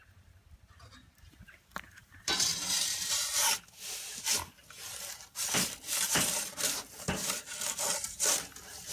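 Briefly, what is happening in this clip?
Camera handling noise.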